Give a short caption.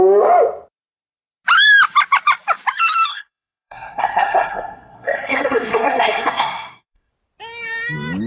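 Spotted hyenas calling in a series.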